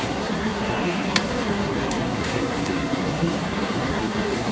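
Steady low hum inside a car's cabin: the engine idling with the air conditioning blowing, with a few faint small clicks in the middle.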